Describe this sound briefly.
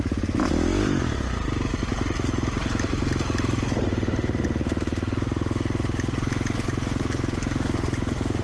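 Dirt bike engine running at a steady speed while riding a trail.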